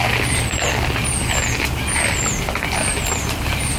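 Fallow deer crunching dry, uncooked noodles from a bowl: irregular sharp crunches as they chew. A short, high, falling chirp repeats about every three-quarters of a second, over a steady low hum.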